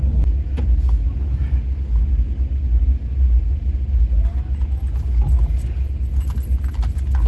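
Truck engine idling, heard from inside the cab as a steady low rumble, with a few light clicks and rattles, more of them near the end.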